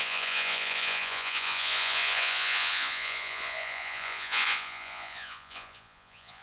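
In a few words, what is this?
power tool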